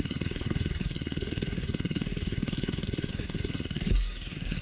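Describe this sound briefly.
Honda CRF four-stroke dirt bike engine being ridden, its revs rising and falling with rattles and clatter from the bike over rough ground.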